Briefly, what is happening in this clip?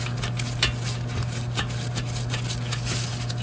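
Scattered light clicks and taps of gloved hands fitting and threading the front brake caliper bolts, over a steady low hum.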